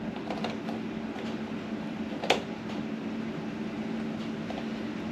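A phone in its case being pressed and twisted against a Quadlock handlebar mount with a vibration dampener, faint handling noise and one sharp click about two and a half seconds in, the phone not locking in. A steady low hum runs underneath.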